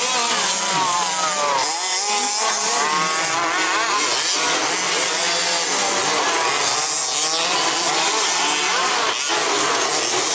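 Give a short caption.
A pack of 1/10-scale electric 2WD RC buggies racing on a dirt track, several motors whining at once, their pitch rising and falling as the cars accelerate and brake through the corners.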